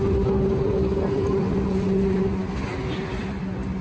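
A road vehicle's engine running close by, a steady low hum that slowly fades, over traffic rumble.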